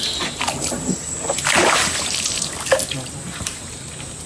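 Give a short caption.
Gill net being hauled by hand out of floodwater into a boat.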